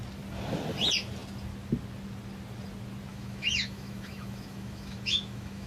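Black-tailed prairie dog giving short, high squeaky chirps, about four spread over a few seconds, the first the loudest.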